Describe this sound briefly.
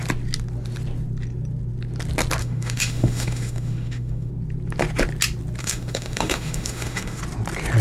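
Utility knife cutting through packing tape and cardboard on a small box, with tape tearing, crinkling and a run of sharp clicks and scrapes as the box is worked open.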